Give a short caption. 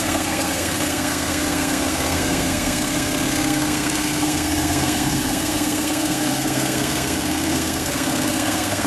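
HighTex MLK600-8020 programmable automatic sewing machine stitching a thick, hard leather belt, its needle running at a steady speed with a constant hum.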